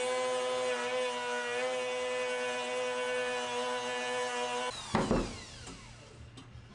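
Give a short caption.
Compact router running with a steady high whine as it cuts a hinge recess into a wooden frame, its pitch wavering briefly as it bites.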